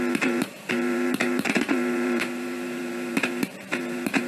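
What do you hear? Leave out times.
Morse code paddle key tapped in a quick, irregular run of sharp clicks, heard through a cassette recorder's microphone input.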